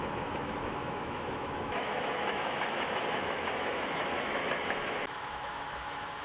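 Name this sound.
truck engine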